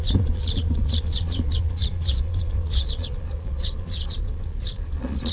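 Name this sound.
nestling birds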